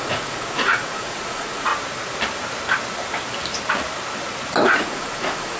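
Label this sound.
clock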